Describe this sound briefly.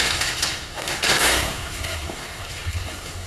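Clear plastic stretch wrap being pulled and torn off a machine cabinet.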